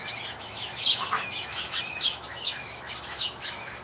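Birds in a tree calling agitatedly, a rapid run of short, high calls one after another, which the onlooker takes for a bird being attacked.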